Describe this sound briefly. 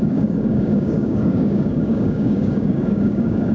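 Inside the cabin of a Boeing 737-800 during the landing roll: a loud, steady rumble from its CFM56-7 engines and its wheels on the runway.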